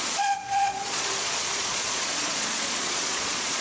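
Narrow-gauge locomotive's whistle sounding one short, high-pitched blast about half a second in, over a steady hiss.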